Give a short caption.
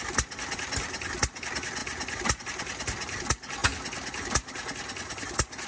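Fairbanks-Morse Eclipse 1 single-cylinder pump engine running slowly.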